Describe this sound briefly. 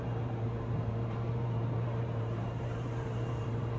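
Osaka Metro Tanimachi Line subway train standing at the platform with its doors open, its onboard equipment and air conditioning giving a steady low hum with a fainter higher tone.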